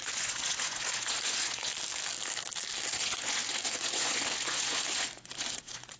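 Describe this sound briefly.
Plastic packaging crinkling as small bags of diamond painting drills are handled and sorted.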